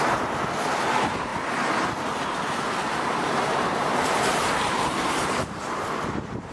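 Strong wind buffeting the microphone: a loud, even rushing noise that eases about five and a half seconds in.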